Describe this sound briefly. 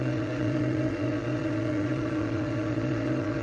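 Speedboat engine running steadily at constant speed while towing, a steady drone holding one pitch.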